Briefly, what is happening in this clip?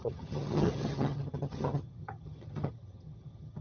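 A ladle scooping stew out of a metal saucepan and serving it: a few faint knocks and clicks of the ladle against the pot.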